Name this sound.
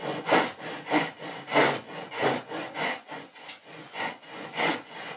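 hand saw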